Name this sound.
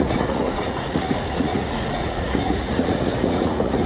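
level crossing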